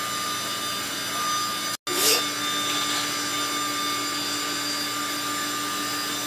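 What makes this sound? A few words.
electric motor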